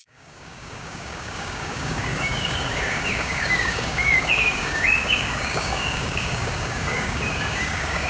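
A brief rasp at the very start, then, after a short gap, outdoor ambience fades in: a steady low background hiss with small birds chirping and singing in short, repeated phrases.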